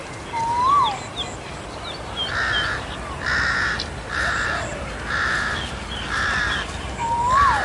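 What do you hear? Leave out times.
Birds calling.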